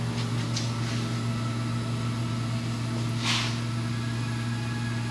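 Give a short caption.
A steady low machine hum.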